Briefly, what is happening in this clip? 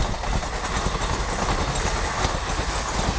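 Express passenger train hauled by a WAP-4 electric locomotive passing at speed close by: continuous rumble and clatter of coach wheels on the rails.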